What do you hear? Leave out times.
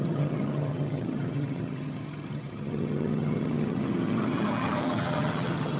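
Motorcycles riding past one after another, their engines growing louder as they approach.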